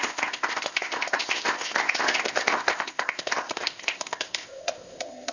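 Wedding guests clapping and applauding the couple's first kiss; the clapping thins out and dies away about four and a half seconds in.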